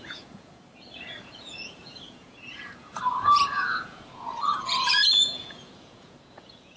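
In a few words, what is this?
bird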